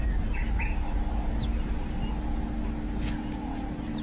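A few short bird chirps and quick falling calls, spaced out, over a low steady rumble of outdoor background.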